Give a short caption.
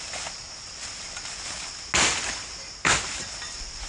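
Sharp chopping strikes of a blade, five in all.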